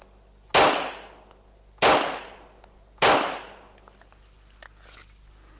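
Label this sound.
pistol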